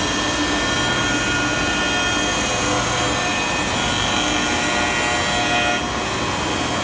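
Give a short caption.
Woodmaster four-spindle CNC copy shaper with two cutter heads and two sanding drums, cutting curved wooden workpieces. It makes a steady, loud machining noise, with high whines that change pitch a few times as the cutters move along the wood.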